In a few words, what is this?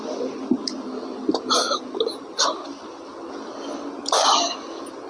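cough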